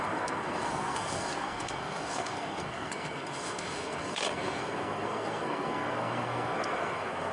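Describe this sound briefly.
Steady road and tyre noise heard from inside the cabin of a Mercedes S500 driving in town.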